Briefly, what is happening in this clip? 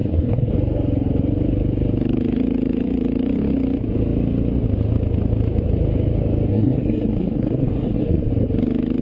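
Off-road race vehicle's engine running hard, heard onboard, its pitch rising and falling with the throttle. A few brief knocks and rattles from the vehicle over rough dirt.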